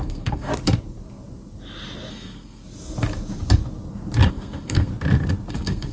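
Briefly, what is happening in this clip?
Irregular small clicks and taps of hard plastic parts being handled: the lightsaber hilts and hands of a 1/6 scale action figure being fitted together.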